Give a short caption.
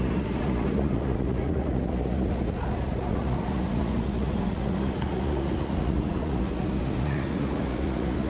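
Electric commuter train running along the track, a steady rumble of wheels and running gear on the rails heard from the train itself.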